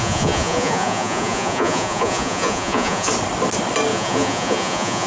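Spatula stirring onions, green chillies and coriander powder in a frying pan, roasting the powder until its raw smell goes: irregular light clicks and taps of the spatula against the pan over a low frying hiss.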